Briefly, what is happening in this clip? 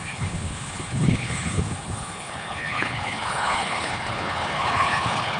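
Jet airliner engines running.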